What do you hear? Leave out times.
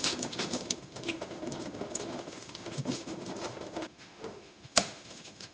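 Wonton skins being stirred in a pan of hot water with a utensil.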